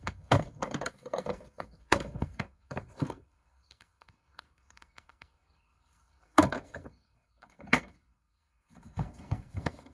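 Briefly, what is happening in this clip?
Hard plastic tool cases and tools being handled and shifted about: irregular knocks, thunks and rattling clatter.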